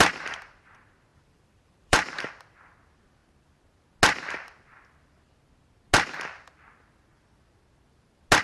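Five shots from a Ruger 10/22 semi-automatic .22LR rifle firing Wolf Match Target 40-grain ammunition, about two seconds apart. Each is a sharp crack with a short echo tail.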